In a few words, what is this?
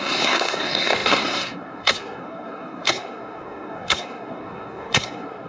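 hoe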